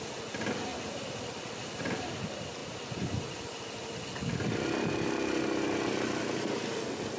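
Small scooter engine idling, then the throttle opens about four and a half seconds in and the scooter pulls away, its engine note rising and then fading as it rides off.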